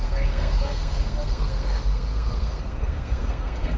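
Inside an electric shuttle bus in motion: a steady low rumble of the bus rolling along the street, with faint voices of other people in the background.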